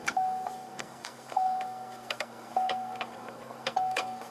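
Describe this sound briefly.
Clicks and rattles of hands working on the dashboard plastics and instrument cluster of a 2010 Chevrolet Captiva.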